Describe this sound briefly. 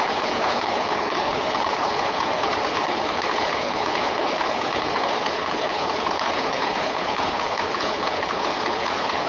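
Water leaking through a roof indoors: many irregular small drips and taps over a steady hiss.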